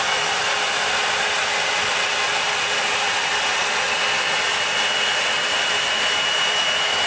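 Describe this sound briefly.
Drybar Double Shot Oval blow-dryer brush running continuously: a steady rush of hot air from its fan with a thin high whine held over it.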